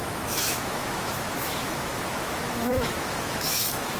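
A flying insect buzzing briefly past the microphone about three seconds in, a short wavering buzz with a low bump, over soft swells of high hiss.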